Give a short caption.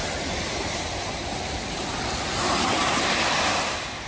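Sea waves breaking and washing up onto a sandy beach.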